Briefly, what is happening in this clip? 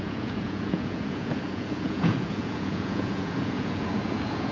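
Town street traffic.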